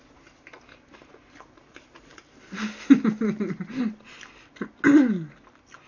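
A person chewing soft chocolate cream cake, with faint small mouth clicks, then wordless closed-mouth voice sounds: a wavering hum a little past the middle and a short falling 'hmm' near the end.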